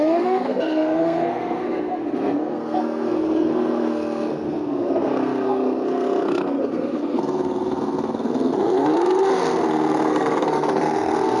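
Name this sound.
race car engine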